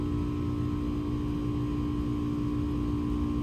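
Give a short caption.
Steady low electrical hum at an even level, with a few faint ticks.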